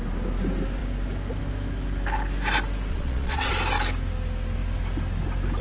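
A fire extinguisher gives two short rough hissing spurts about a second apart, the second a little longer, with a steady low rumble underneath.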